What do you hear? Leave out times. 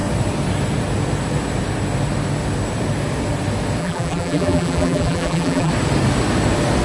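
Steady running noise of plastic-film production machinery (film winding rollers and a blown-film line), with a thin, steady high whine over it.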